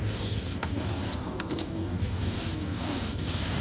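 Carbon fishing pole being shipped out: faint rubbing and a few light ticks as it is pushed out, over a steady low rumble.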